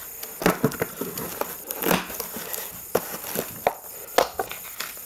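A small cardboard box being opened by hand, its flaps pulled back and the bagged metal mounting-kit hardware inside handled, making a series of sharp knocks and taps with light rustling. The loudest knocks come about one and a half seconds in and about four seconds in.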